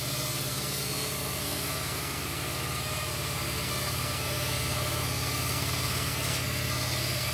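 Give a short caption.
A motorcycle engine idling steadily, a constant low hum with no revving.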